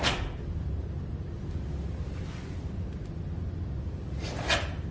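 Two short, sharp swishes about four and a half seconds apart as a karate technique is snapped into focus (kime) at the end of a slow build-up, over a steady low room hum.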